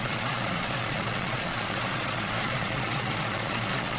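Steady whir and hiss of a running fan, with a constant low hum underneath.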